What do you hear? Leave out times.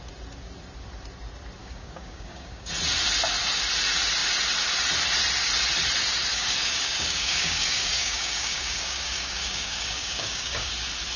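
Chopped tomatoes and spices frying in hot oil in a steel kadai.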